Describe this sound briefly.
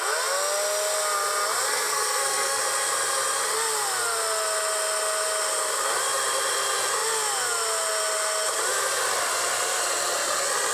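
Harbor Freight Atlas 40V 16-inch brushless battery chainsaw running and cutting through small logs. Its motor pitch dips and recovers as the chain goes into and out of the wood, winding up under the load of the cut.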